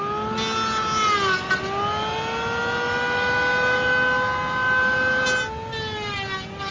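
Electric power tool motor whining, its pitch sagging as it cuts into wood, with harsh cutting noise about half a second in and again around five and a half seconds in, then rising again as the load comes off.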